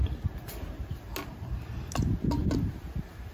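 Light clicks and knocks from handling the spin mop's stainless-steel and plastic handle sections as they are picked up for assembly: several sharp ticks spread over a few seconds, with a low handling rumble underneath.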